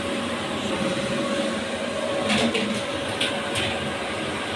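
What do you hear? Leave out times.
Steady roar of gas burners on a commercial kitchen range.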